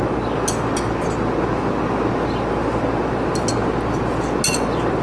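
Several steel throwing knives clinking against one another in the hand as they are gathered from the target and carried back, a few light clinks with the sharpest one about four and a half seconds in, over a steady outdoor background hiss.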